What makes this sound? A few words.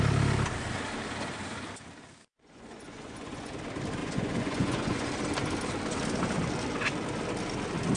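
boat engine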